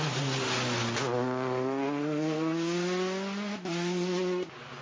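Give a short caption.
Rally cars passing one after another on tarmac stages, engines at high revs climbing in pitch and dropping sharply at each gear change.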